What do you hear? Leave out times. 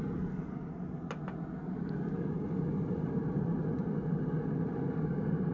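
Pit Boss pellet grill running hot, a steady low rumble from its fan and fire, with a few light clicks as seasoning is tapped from a ramekin into the cast iron skillet.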